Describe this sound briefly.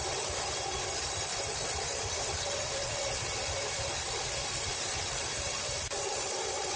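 Horizontal band sawmill cutting lengthwise through a large log: a steady hissing whine of the blade in the wood over a motor hum.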